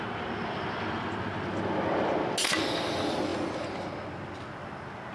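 A single sharp shot about two and a half seconds in: a homemade pneumatic launcher, a full-auto paintball gun converted to fire AA batteries on 80 PSI of air, firing a battery. It sits over steady outdoor background noise.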